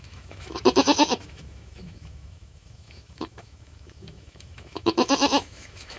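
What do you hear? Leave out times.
Goats bleating.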